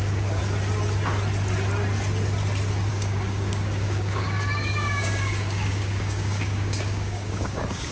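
Shop background with a strong steady low hum and faint distant noise. About halfway through comes one short, high, voice-like call that rises and falls. The hum fades out near the end.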